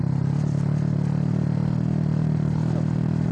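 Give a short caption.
Motorcycle engine running at a steady, unchanging pitch while riding downhill.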